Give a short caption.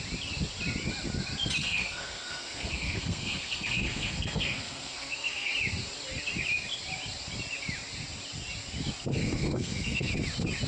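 Many small birds chirping continuously, over a faint steady high hiss.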